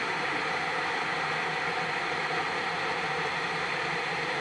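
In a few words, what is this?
underwater noise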